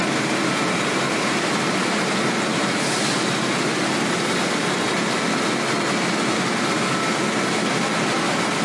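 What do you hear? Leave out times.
Steady, loud machinery noise from a running stainless-steel rotary screw blancher and its vibratory discharge conveyor.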